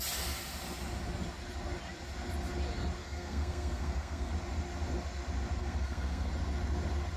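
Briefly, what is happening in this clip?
Amtrak diesel locomotive's engine rumbling steadily as it creeps along the track, growing louder as it comes closer.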